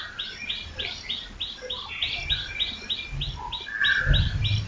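A bird chirping over and over in a fast, even series of short, high chirps, about four a second, heard faintly. A few faint low bumps come about three to four seconds in.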